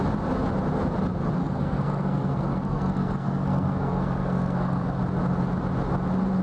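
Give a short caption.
A V8 car cruising at motorway speed: a steady low engine drone over constant tyre and road noise.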